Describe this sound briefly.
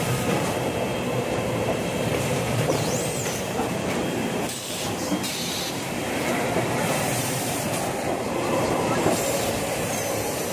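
Automatic toilet-paper and kitchen-towel roll packaging machine running: a steady clatter of conveyors and pushers with many clicks and knocks, and a few short high squeaks.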